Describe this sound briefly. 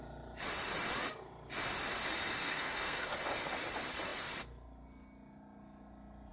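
Compressed air from an air compressor blow gun blasting dust out of an open desktop computer case.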